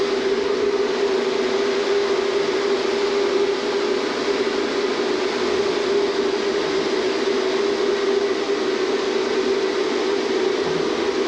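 Steady loud hum of the caravan's air-conditioning unit running inside a moving, towed caravan, over road noise.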